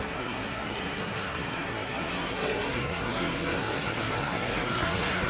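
Steady engine rumble of passing motor traffic, with a hum that grows a little louder and more distinct about two seconds in. The sound cuts out abruptly to silence just before the end.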